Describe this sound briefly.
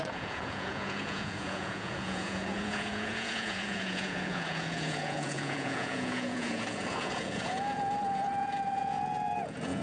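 Rally car engines at full throttle on a stage, pitch rising and dropping again and again through gear changes and lifts for the corners, with several cars passing in turn.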